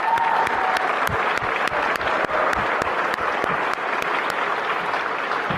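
Audience applauding: dense, steady clapping with some sharp individual claps standing out, easing off slightly near the end.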